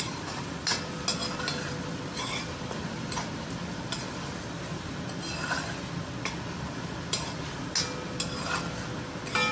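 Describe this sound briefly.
Curry sizzling as it fries in a pot, stirred with a metal spoon that scrapes and knocks against the pot now and then.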